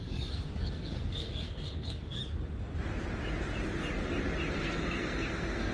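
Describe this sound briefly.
Small birds chirping in runs of short, repeated high calls, first higher-pitched.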